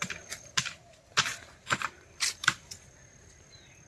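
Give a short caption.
Sharp knocks and clicks at irregular intervals, about a dozen.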